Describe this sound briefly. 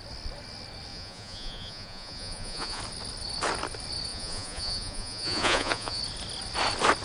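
Outdoor ambience of insects chirping in a steady high trill.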